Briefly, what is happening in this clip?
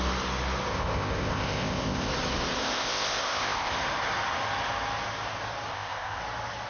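A vehicle passing by.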